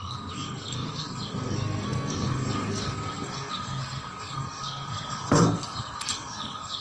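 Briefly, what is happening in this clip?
Birds chirping in the background, many short chirps throughout.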